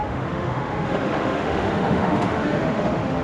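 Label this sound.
traffic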